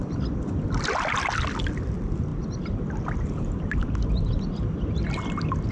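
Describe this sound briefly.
Small lake waves lapping on a pebble shore.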